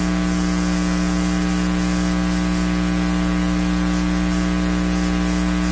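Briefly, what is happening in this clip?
Steady electrical mains hum with a faint hiss, unchanging throughout, in place of any sound from the scene on screen.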